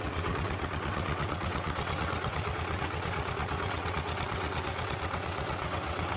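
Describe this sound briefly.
Small wheeled tractor's diesel engine running steadily as the tractor drives across a field, hauling a load of cut branches in its bed.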